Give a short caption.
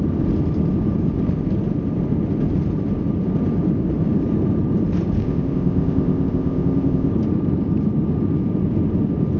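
Airbus A319's jet engines at takeoff thrust, heard in the cabin over the wing: a steady loud roar with a constant high whine, through the takeoff roll and lift-off.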